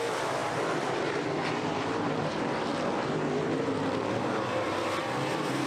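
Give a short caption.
A field of UMP dirt modified race cars' V8 engines running together at racing speed. They make a steady, blended drone of many engines whose pitch wavers up and down as the cars go around the oval.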